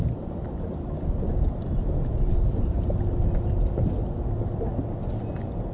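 Low, steady rumble of wind buffeting the camera microphone, with a faint steady tone for a second or so around the middle.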